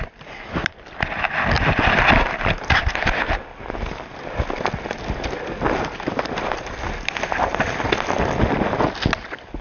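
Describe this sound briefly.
Footsteps crunching through deep snow and clothing brushing through snow-laden branches and brush, in uneven rustling surges.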